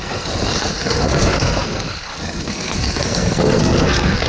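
Wind buffeting the microphone as a mountain bike moves off over dirt. The low rumble swells twice, with scattered small clicks and rattles throughout.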